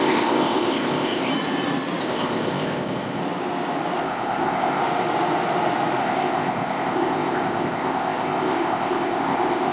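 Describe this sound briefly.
ICE 2 (DB Class 402) train moving slowly along the platform.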